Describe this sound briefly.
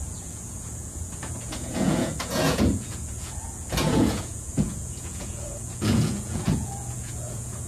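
Household clatter.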